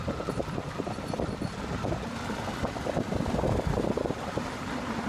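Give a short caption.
Motorcycle running along a rough dirt road, heard from the pillion, with wind buffeting the microphone in uneven gusts.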